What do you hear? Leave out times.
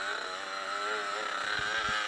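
Off-road dirt bike engine revving up and dropping back again and again as the rider accelerates and changes gear, heard from the bike.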